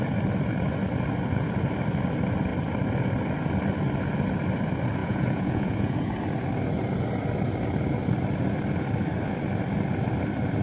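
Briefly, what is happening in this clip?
Blowtorch running steadily, heating oxalic acid in a vaporizer so the acid's fumes fill the beehive against varroa mites.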